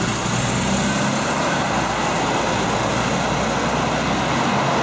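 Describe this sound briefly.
Scania OmniCity single-decker bus passing close on a wet road.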